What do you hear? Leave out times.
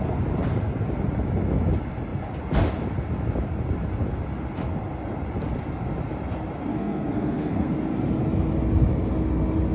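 Heil Multipack rear-loader garbage truck running, its diesel engine and hydraulic packer working through a packing cycle.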